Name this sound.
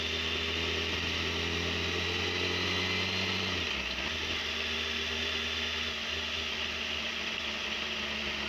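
motorcycle engine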